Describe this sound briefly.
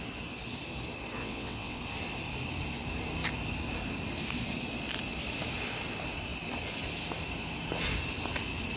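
A steady chorus of night insects such as crickets, trilling on two continuous high tones.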